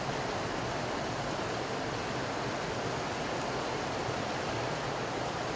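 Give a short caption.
Steady rush of flowing water, even and unbroken, with no distinct calls or splashes.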